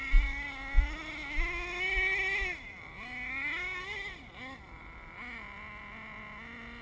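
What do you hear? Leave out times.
Radio-controlled HPI Savage monster truck's motor revving up and down in pitch as the truck drives over sand and gravel. Many short low thumps run under it as the truck bounces across the rough ground.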